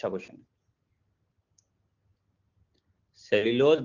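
A man's voice speaking briefly, then about three seconds of near silence with one faint tick, then the voice starts again.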